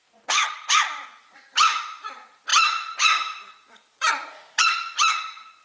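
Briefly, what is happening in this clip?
Four-week-old Pumi puppy barking: short, high-pitched barks in quick runs of two to four, with a couple of brief pauses.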